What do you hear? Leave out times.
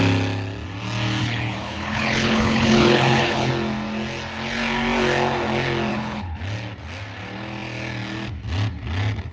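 Monster truck engine revving hard, its pitch climbing and falling again and again through wheelies and donuts.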